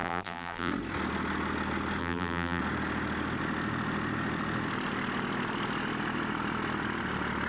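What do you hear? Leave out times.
First-generation Dodge Ram's 12-valve Cummins inline-six diesel running.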